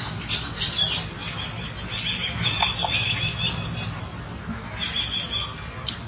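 Birds chirping in the surrounding trees: many short, high chirps and twitters, briefly thinning out about four seconds in, over a steady low background hum.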